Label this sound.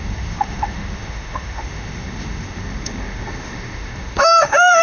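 rooster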